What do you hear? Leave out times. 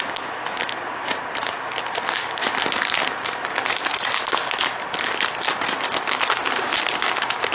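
Clear plastic packaging sleeve crinkling and rustling in irregular bursts as a replacement camcorder LCD screen is unwrapped from it by hand.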